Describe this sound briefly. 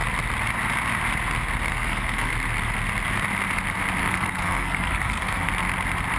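Racing kart's Briggs & Stratton Animal single-cylinder four-stroke engine running steadily at speed, heard onboard with wind rushing over the microphone.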